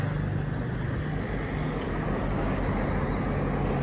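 Steady low rumble of road traffic, heard muffled, with rubbing and handling noise as the phone is held against a hand.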